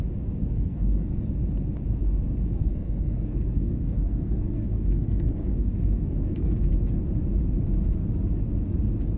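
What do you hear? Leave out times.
Jet airliner cabin noise during landing: a steady engine and airflow roar through touchdown and the roll along the runway.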